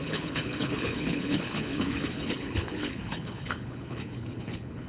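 Small wire shopping trolley rolling over a tiled floor, its wheels and wire basket rattling with a steady run of irregular clicks.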